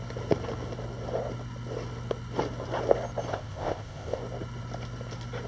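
Hands handling small items: soft, irregular rustles and light clicks over a low steady hum.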